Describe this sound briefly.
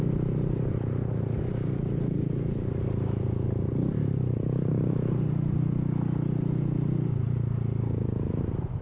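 Honda Grom's 125 cc single-cylinder four-stroke engine running while riding, holding a steady pitch for stretches and shifting up and down with throttle and gear changes.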